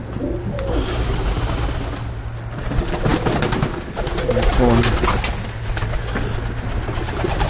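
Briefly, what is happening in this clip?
Domestic pigeons cooing softly and repeatedly.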